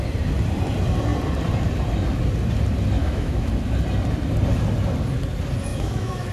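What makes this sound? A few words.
freight train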